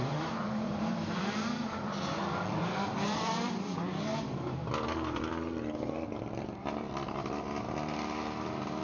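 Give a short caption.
Several race car engines revving hard on a dirt circuit, their pitch repeatedly rising and falling as they accelerate, change gear and back off, overlapping one another.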